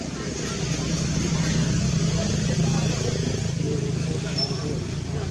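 A motor vehicle's low rumble, swelling through the middle and easing again, as it passes close by, with indistinct voices in the background.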